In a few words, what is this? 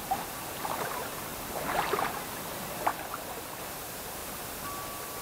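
wading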